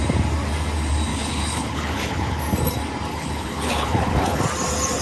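Valve-seat boring machine running with its cutter machining a valve seat pocket in an engine cylinder head: a steady motor hum under a harsh metal-cutting noise, with a high metallic squeal coming in about four and a half seconds in.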